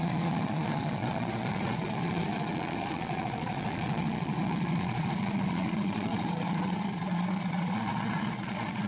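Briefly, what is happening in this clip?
Monster truck's engine running loud.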